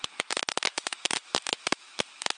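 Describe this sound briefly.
Diwali pencil firework burning, spraying sparks with a steady hiss and rapid crackling pops.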